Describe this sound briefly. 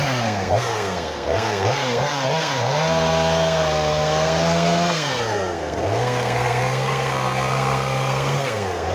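Two-stroke chainsaw carving wood, its engine revving up and down again and again as the throttle is worked.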